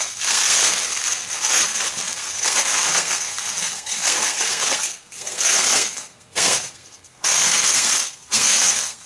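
Thin clear plastic wrapping rustling and crinkling as a replica championship belt is pulled out of it, in irregular bursts with several short pauses in the second half.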